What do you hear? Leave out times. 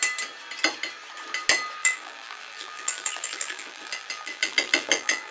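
Metal utensil beating egg yolk and water in a ceramic bowl: quick runs of sharp clinks against the bowl's side, with brief pauses between runs.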